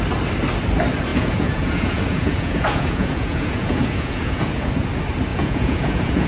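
Heritage wooden passenger carriages rolling past with a steady rumble, their wheels clacking over the rail joints; one sharper clack about two and a half seconds in.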